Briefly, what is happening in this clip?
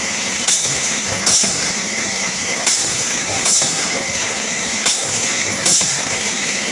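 Automatic MCB wire welding and cutting machine running through its cycle.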